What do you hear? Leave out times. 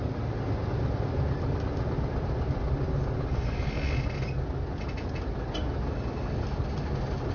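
Bus engine running as the bus drives along, a steady low rumble heard from inside the cabin.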